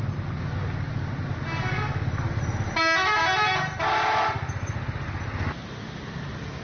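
Coach bus pulling away with its diesel engine rumbling and its multi-tone horn sounding: a faint note about one and a half seconds in, then two loud blasts about two and a half and three and a half seconds in, the first stepping through several pitches. The engine rumble drops away shortly after.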